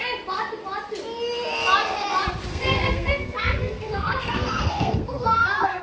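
Several children talking and exclaiming excitedly over one another, with a low rumble underneath from about halfway on.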